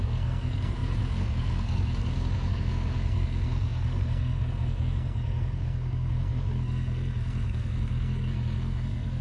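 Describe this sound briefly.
Suzuki GSF1200 Bandit's inline-four engine idling steadily.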